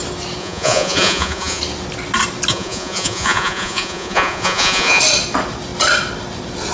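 Metal chopsticks clinking and scraping against a large stainless steel bowl as noodles are stirred in the broth: a dozen or so light, irregular clinks, one ringing briefly.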